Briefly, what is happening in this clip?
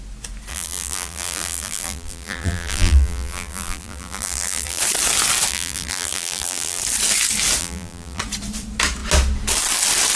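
Clear plastic shrink-wrap film being cut with scissors and pulled off a CD jewel case, crinkling and tearing.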